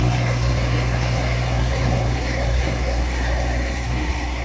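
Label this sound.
diesel engine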